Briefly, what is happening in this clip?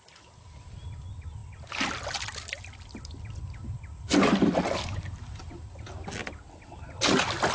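A toman (giant snakehead) thrashing and splashing at the water surface beside the boat as it is hand-lined in on a topwater lure: three bouts of splashing.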